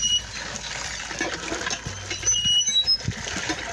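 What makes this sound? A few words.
pouring water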